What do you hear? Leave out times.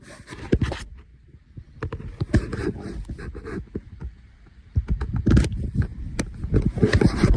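Handling noise from a power cord being plugged in: rubbing and scraping, with irregular clicks and knocks as the plug is pushed into an extension cord's socket.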